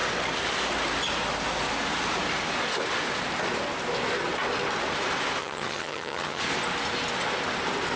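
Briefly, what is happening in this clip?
Hitachi Zaxis 870 XXL high-reach demolition excavator at work: a steady, dense din of machine and demolition noise with many small knocks and rattles and short squeals now and then.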